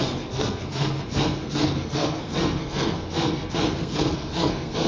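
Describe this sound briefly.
A man's rhythmic, forceful breathing in Sufi heart zikr (zikr qalbi).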